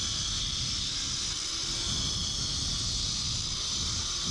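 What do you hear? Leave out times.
Power saw cutting through a concrete paving block, the motor's pitch wavering under load.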